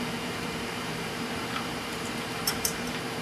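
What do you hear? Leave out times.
A steady low hum.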